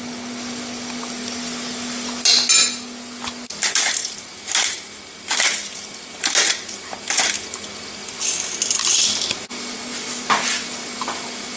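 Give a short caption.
A steady hum.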